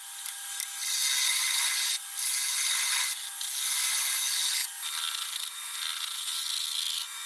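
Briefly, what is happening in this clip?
Bowl gouge cutting spalted beech on a running wood lathe, shaving away the tenon from the bowl's base. The cuts start and stop over and over.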